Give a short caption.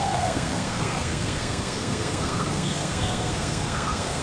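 Outdoor bird ambience.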